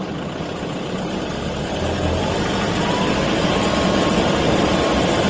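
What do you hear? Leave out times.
Land Rover engine running as the vehicle drives slowly along a dirt track, under a steady rushing noise.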